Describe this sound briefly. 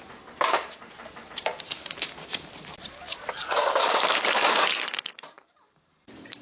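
Hollow fired-clay bricks knocking against each other and clanking into a steel wheelbarrow.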